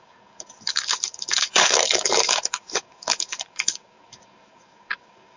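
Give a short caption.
Wrapper of a trading card pack crackling and crinkling as it is torn open by hand.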